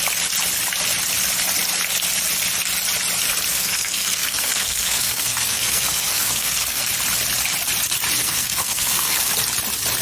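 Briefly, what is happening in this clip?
Heavy rain pouring down and splashing on wet paving, a dense steady hiss with a low hum underneath.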